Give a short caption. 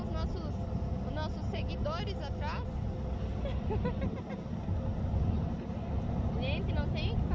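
Scania 113H truck's inline-six diesel engine running steadily under way, heard from inside the cab with road noise.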